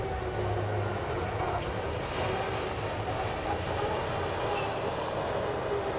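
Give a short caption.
Large mining haul truck running under load as it climbs a haul road: a steady, loud engine drone with a held whine over a low rumble.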